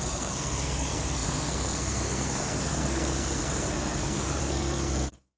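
Vehicle engines running as a 4x4 and a small Inokom light truck drive through floodwater, with a steady hiss of water spraying from their wheels. The sound cuts off abruptly about five seconds in.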